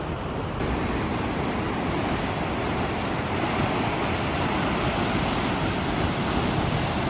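Heavy ocean surf breaking and churning over rocks below a cliff: a steady rush of white water that grows louder and fuller about half a second in.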